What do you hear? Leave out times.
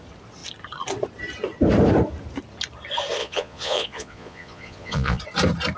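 Close-up chewing and biting, someone eating home-cooked maize, with small crunching clicks.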